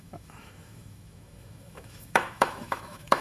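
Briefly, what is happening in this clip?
Chalk tapping and scraping on a blackboard as an equation is written.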